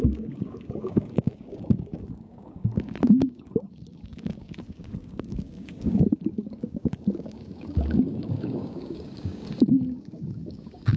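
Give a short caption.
Muffled underwater sound picked up by a submerged camera: irregular gurgling and sloshing of water, with many short knocks from the camera being moved and handled in the water.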